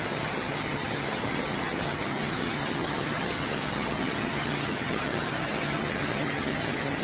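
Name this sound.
waterfall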